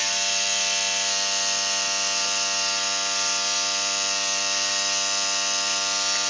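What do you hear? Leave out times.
Electric toothbrush running with a steady buzz, its tone wavering as a cat chews on the moving brush head.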